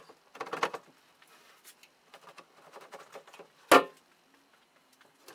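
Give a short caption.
Scattered knocks, clicks and rattles of an aluminum boat live well and its hinged lid being handled and shifted by hand.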